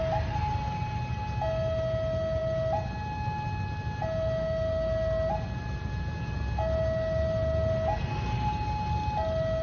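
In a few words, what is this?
level crossing alarm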